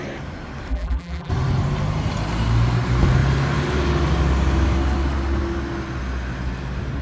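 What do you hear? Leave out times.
Road traffic passing close by: car engines and tyre noise swell and fade.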